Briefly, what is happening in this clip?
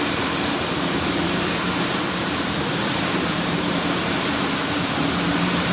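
Ryko SoftGloss Maxx 3 touch-free car wash spraying high-pressure water over a car: a steady hiss of spray with a low pump hum underneath.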